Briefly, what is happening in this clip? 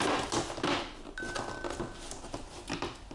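Cardboard packaging being handled and opened: scattered knocks and taps.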